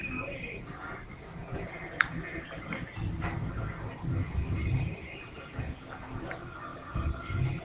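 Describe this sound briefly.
Typing on a computer keyboard: scattered, irregular key clicks.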